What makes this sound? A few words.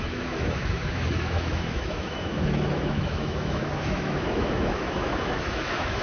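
ocean waves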